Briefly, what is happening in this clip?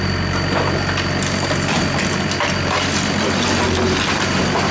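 Doosan DX55W wheeled excavator's diesel engine running under hydraulic load, its hum swelling and easing. Bricks and broken stone clatter and rumble out of the bucket into a steel dump truck bed several times.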